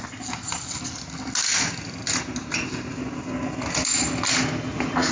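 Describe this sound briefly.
Small plastic toys clicking and clattering on a hard tiled floor as a crawling baby plays with them, in a string of separate knocks.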